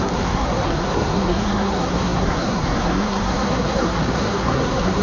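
Semi truck's engine and road noise heard from inside the cab while cruising at highway speed: a steady drone with a constant low hum.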